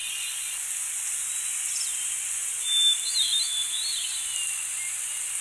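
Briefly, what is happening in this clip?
Outdoor nature ambience.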